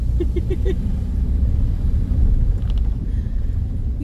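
A car rumbling at low speed over a paving-stone street, heard from inside the cabin: steady low engine and tyre rumble. A few short pitched sounds come about half a second in.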